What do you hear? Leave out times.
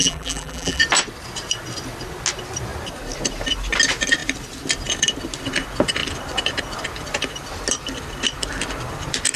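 Small open-end wrench clicking and clinking on the rusted terminal nuts and steel housing of an old electric clothes iron as the nuts are worked loose: irregular, small metallic ticks and clinks.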